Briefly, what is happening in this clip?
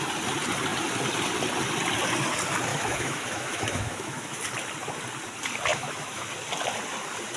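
Shallow rocky stream flowing and babbling steadily over stones, with a few short knocks now and then.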